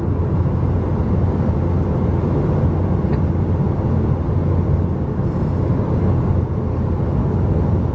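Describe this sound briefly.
Steady road noise inside a moving car's cabin: tyres and wind at speed, with a heavy low rumble.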